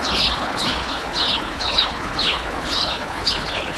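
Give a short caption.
Small birds chirping continuously.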